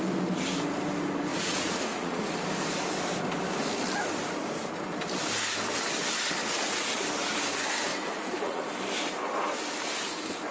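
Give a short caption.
Wind buffeting the camera microphone.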